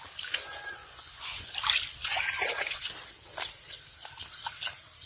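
Shallow muddy water sloshing and squelching as someone wades and feels through the mud by hand, with a few small splashes about two seconds in. A couple of faint short chirps sound behind it.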